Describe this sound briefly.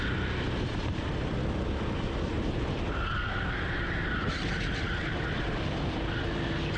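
Rental kart's single-cylinder Honda GX390 four-stroke engine running hard under load.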